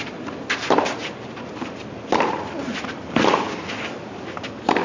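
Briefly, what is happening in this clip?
Tennis ball struck back and forth by racket strings in a long baseline exchange.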